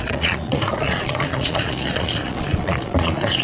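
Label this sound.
dough mixing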